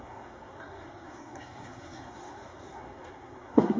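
White wine being poured into a wine glass, a faint, steady trickle, followed near the end by one sharp knock on the wooden counter.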